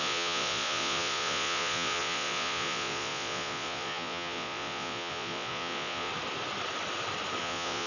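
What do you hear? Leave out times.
Water rushing over rocks where a small cascade pours into a river.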